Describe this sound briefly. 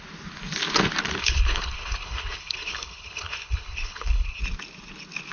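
Spinning fishing reel being worked.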